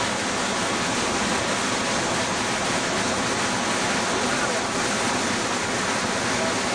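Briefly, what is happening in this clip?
Whitewater of a mountain river rushing over boulders: a steady, unbroken rush of water.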